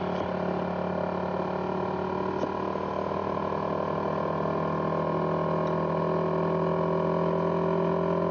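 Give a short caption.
ASUS X543UA laptop's cooling fan running loud with a steady whine of several held tones.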